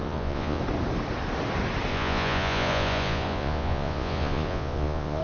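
Small sea waves breaking and washing up on a sandy beach, one surge of surf swelling about halfway through, with wind rumbling on the microphone.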